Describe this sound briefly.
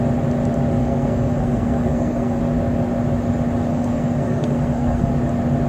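Steady room background: a constant low hum at one pitch over an even hiss, with a few faint ticks.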